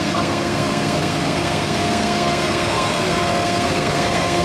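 Ride-on 7.5-inch gauge diesel-outline miniature locomotive pulling a passenger train past: a steady mechanical hum, with a faint high whine that comes in about halfway through.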